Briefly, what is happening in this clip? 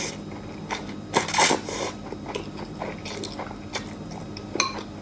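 Metal fork clinking against a glass bowl of noodle soup while stirring and lifting noodles.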